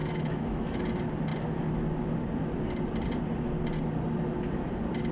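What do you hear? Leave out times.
Cabin noise of an Airbus A321 taxiing: a steady hum from the engines and airframe with a low drone and a higher whine held level throughout, and scattered light rattles now and then.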